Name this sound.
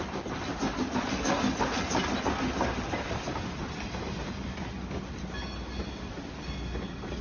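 steam train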